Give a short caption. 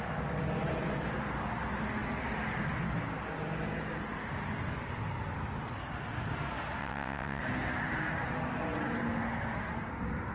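Road traffic: two vehicles pass by one after the other, their tyre and engine noise swelling and fading.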